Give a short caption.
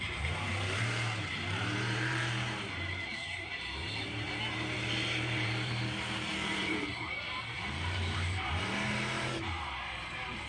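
Monster truck engine revving hard in repeated surges, its pitch climbing and dropping with each burst of throttle.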